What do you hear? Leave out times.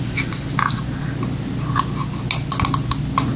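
Small clicks and rustling of fingers working the ignition wires and a cable tie being snugged around them.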